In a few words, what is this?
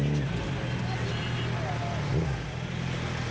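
motorcycle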